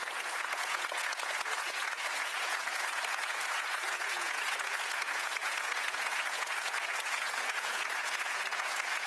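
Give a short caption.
Sustained applause from a large assembly of people, many hands clapping at an even level throughout. It greets the announcement of an election result.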